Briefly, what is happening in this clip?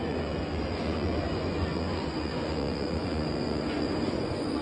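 London Underground tube train pulling into the station, a loud steady rush of wheels and running gear echoing in the tunnel.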